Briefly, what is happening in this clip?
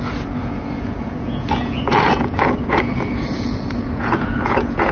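Ring-pull tins of cat food being opened by hand.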